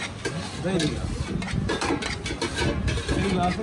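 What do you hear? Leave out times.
Steel bowls and pots clinking and scraping as lassi is dished out, with men's voices talking over it.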